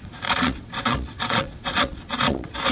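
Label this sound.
carving chisel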